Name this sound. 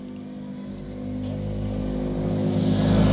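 vehicle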